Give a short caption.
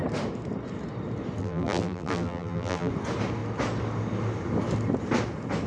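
Train running at speed across a bridge: a steady rumble of wheels on rails, with repeated sharp clacks as the wheels pass over rail joints.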